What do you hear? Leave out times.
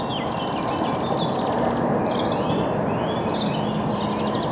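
Steady running rumble of the Territet–Glion funicular car travelling downhill on its track.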